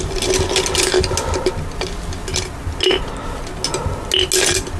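Paintbrush handles clicking and rattling against one another and their cup as a bunch of brushes is sorted through by hand: scattered light clicks, with a few louder knocks in the second half.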